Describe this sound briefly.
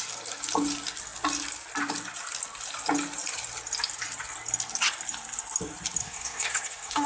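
Sliced onion and garlic frying in a little oil in an aluminium frying pan, with a steady sizzle.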